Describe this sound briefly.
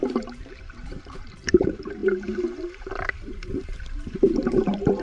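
Spring water gurgling and sloshing close to the microphone, with muffled wavering sounds and frequent small splashes and knocks.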